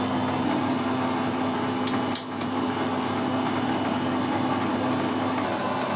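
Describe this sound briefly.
Metal lathe running slowly.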